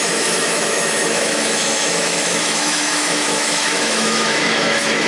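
Circular saw blade of a round-log sliding-table sawmill cutting lengthwise through a log as the carriage is pushed along: a loud, steady rasping hiss of blade in wood over the hum of the running saw. The hiss of the cut sets in sharply right at the start.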